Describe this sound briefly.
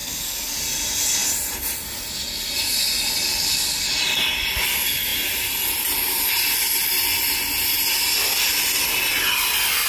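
Oxy-acetylene cutting torch hissing as its flame burns out and enlarges the hole in a motorcycle muffler's internal baffle.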